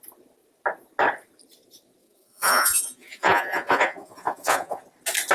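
Wire whisk clinking and scraping against the sides of a stainless steel saucepan while stirring thick grits, in short, irregular strokes with quiet gaps; the sharpest clink comes about two and a half seconds in.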